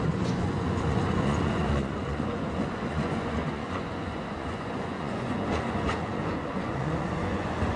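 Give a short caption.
City tram running on street rails, with a steady rumble of wheels and motors.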